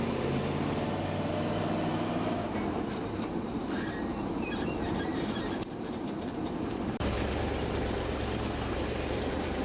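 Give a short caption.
Inside the cab of a 1984 Chevy one-ton dually pickup with a propane-fuelled 454 V8, driving down a road: steady engine and road noise, with the engine pitch rising as it accelerates. The sound jumps abruptly a few times where the footage is cut.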